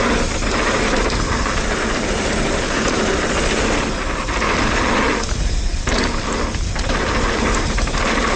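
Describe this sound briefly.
Trek Fuel EX 8 full-suspension mountain bike ridden along a dirt singletrack: continuous tyre noise and many small knocks and rattles from the bike over bumps, with wind buffeting the helmet or chest camera's microphone.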